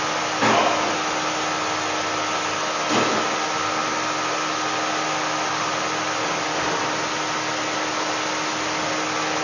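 Steady drone of a large drum fan running, with two brief knocks about a second and two and a half seconds in.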